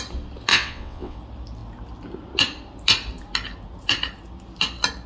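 A fork clicking against ceramic plates as food is picked up: about eight short, sharp clicks, spaced irregularly.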